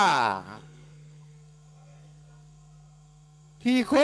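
Steady electrical mains hum under the recording, heard on its own for about three seconds after a man's voice trails off with a falling pitch near the start. The voice comes back just before the end.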